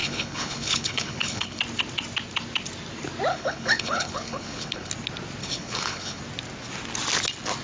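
Five-week-old Bernese mountain dog puppies playing, their paws and claws pattering and clicking irregularly on paving stones, with a brief run of high squeaky yips about three and a half seconds in.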